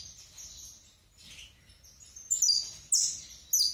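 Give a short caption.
Young male saffron finch (canário-da-terra) singing. It sings repeated short phrases of sharp, high, downward-sweeping notes, several notes in quick succession.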